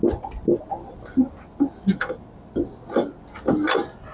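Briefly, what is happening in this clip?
Lawn mower blade rocked back and forth by hand, the engine clicking and knocking in irregular runs as it changes direction: connecting rod play, which the owner takes as a sign the engine is shot.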